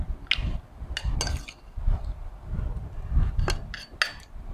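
Metal spoon clinking and scraping against a small ceramic bowl, several sharp clinks scattered through, over low close-up chewing sounds.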